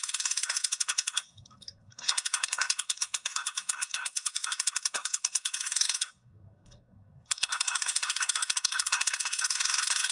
Sound effects > Other mechanisms, engines, machines
#37:56 chain rubs on the metal sounds duller Pulling on a Heavy-duty pull chain -Foley-
metal, clink, machinery, chain-rattling